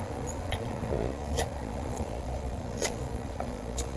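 A few faint, sharp clicks, about four, spaced apart, the clearest about three seconds in: a fixed-blade knife handled against a wooden stick during carving, over a low steady outdoor background.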